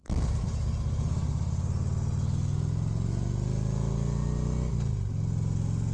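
Harley-Davidson touring motorcycle's V-twin engine pulling away under throttle after a brief dropout at the start, its revs rising steadily for about four seconds. The revs drop about four and a half seconds in, then hold steady.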